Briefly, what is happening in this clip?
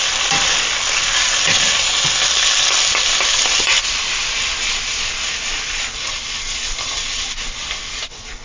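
Bitter melon, beef and onion sizzling in a hot nonstick wok while a wooden spatula stirs through them, with scattered knocks of the spatula against the pan.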